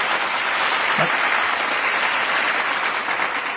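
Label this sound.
applause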